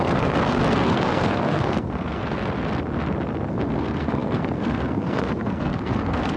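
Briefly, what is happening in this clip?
Wind rushing and buffeting the microphone of a vehicle moving along a road, mixed with its road noise.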